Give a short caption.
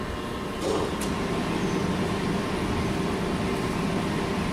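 A steady low room rumble, with the faint scratching of a dry-erase marker writing on a whiteboard.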